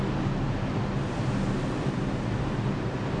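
Steady, loud rumble of a New York subway station with a low hum underneath, as from a train standing or moving at the platform.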